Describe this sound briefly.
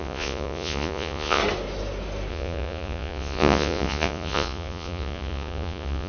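Steady low hum with a handful of short knocks and clatters scattered through.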